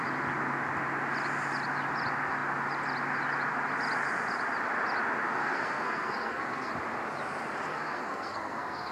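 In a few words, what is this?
vehicle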